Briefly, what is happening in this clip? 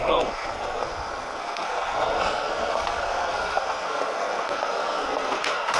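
Skateboard wheels rolling over smooth concrete with a steady rumble.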